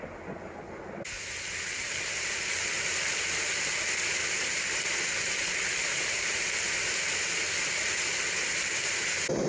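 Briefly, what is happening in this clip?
A run of edited, steady noise clips.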